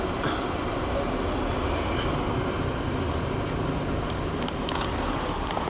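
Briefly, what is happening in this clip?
Steady engine and road rumble heard from inside a moving car in traffic.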